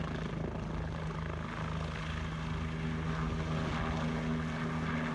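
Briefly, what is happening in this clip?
Helicopter flying close by: a steady low pulsing of the rotor under a droning engine tone.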